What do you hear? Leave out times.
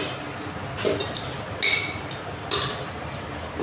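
Metal spoons and forks clinking and scraping against plates and bowls while eating.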